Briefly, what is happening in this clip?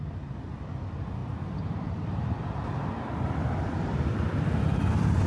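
Road traffic going by on a busy street.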